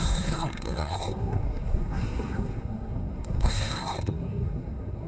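Spinning reel's drag buzzing as a hooked fish pulls line off, in two runs: one of over a second at the start and a shorter one about three and a half seconds in.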